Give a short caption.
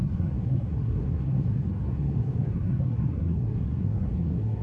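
Boeing 737 MAX 8's CFM LEAP-1B engines heard from inside the cabin, over the wing, as the jet lifts off and climbs: a loud, steady, deep rumble with a faint steady hum above it.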